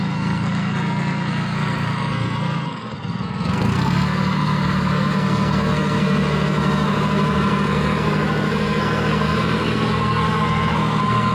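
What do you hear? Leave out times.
Kubota NeoStar A211N compact tractor's three-cylinder diesel engine running steadily under load while pulling a rear-mounted cultivator.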